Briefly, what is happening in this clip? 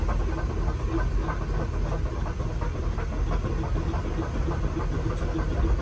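Cat 313 GC excavator's diesel engine running steadily as the machine travels on its tracks, heard from inside the operator's cab, with a steady tone through the engine drone.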